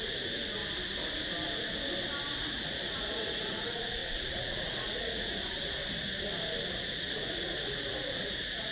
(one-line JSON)
{"title": "Angkor Vat", "date": "2006-03-27 15:20:00", "description": "Crickets around the temple.", "latitude": "13.41", "longitude": "103.87", "altitude": "40", "timezone": "Asia/Phnom_Penh"}